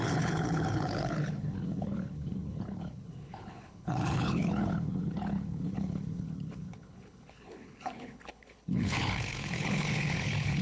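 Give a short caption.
Tiger roaring.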